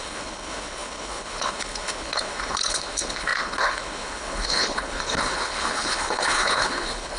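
A quick run of sharp clicks and knocks from a metal tap-and-die wrench being handled and turned at a battery post, followed by a few seconds of rustling and crinkling.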